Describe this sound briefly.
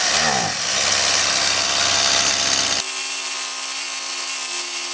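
Stihl MS170 chainsaw's small two-stroke engine running.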